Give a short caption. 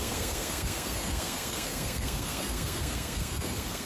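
Summer wind blowing through the tree canopy, with leaves rustling in a steady hiss.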